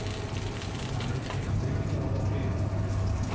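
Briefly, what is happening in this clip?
Sausages sizzling in a frying pan on a gas burner: a steady frying hiss and crackle.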